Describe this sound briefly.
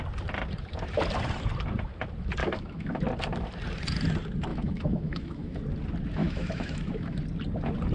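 Outrigger boat under way.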